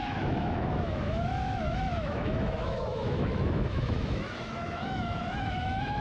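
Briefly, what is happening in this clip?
FPV quadcopter's electric motors whining, the pitch rising and falling with the throttle.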